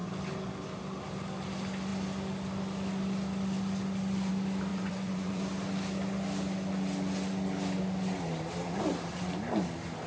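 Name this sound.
boat engine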